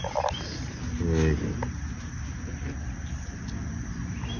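A short, low moo from one of the cattle about a second in, over quiet pasture ambience with faint insect chirping. A single sharp tap comes just before the moo.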